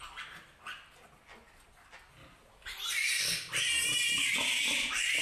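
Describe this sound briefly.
Piglet squealing while being held and restrained for an iron injection.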